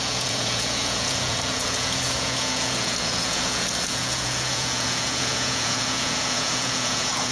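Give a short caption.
Claas Lexion combine harvesters' diesel engines running at a steady, loud hum.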